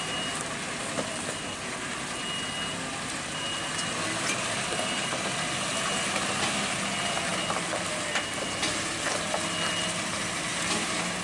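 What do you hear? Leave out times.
UD Quester tanker truck's diesel engine running under load on a muddy climb.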